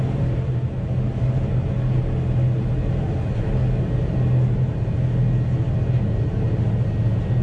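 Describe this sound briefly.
Steady low drone of a running vehicle.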